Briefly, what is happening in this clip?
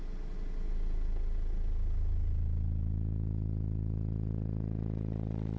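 Four Ascendant Audio SMD 18-inch subwoofers playing a 25 Hz tone at about 500 watts RMS each.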